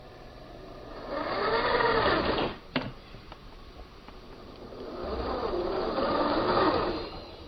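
The RC Unimog's twin 370 electric motors whining through its drivetrain, twice rising and falling in pitch as the throttle is applied and eased off, with one sharp click between the two runs.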